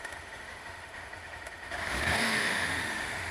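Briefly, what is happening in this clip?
Honda Hornet 160R single-cylinder engine started.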